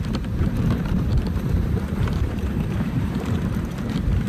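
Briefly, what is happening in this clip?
Dog sled runners scraping steadily over a packed-snow trail, with a low rumble and a few sharper crunches as the sled rides along.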